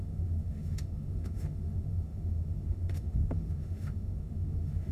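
Yu-Gi-Oh! trading cards being flipped one by one from a stack in the hand, several short, irregular card snaps and slides, over a steady low hum.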